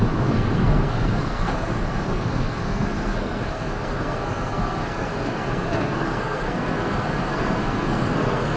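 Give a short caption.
Flatbed tow truck running and moving off along a road.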